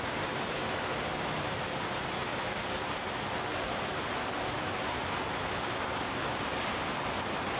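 Scissor car lift lowering, with a steady, even hiss that grows a little louder about six and a half seconds in.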